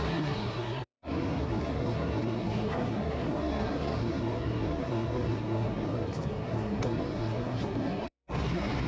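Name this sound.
tractor engine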